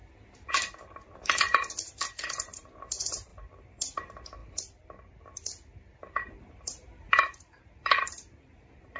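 Glass marbles clinking against each other and knocking on a wooden track as they are set one by one into its wavy groove: a string of irregular sharp clicks, some in quick clusters, each with a brief glassy ring.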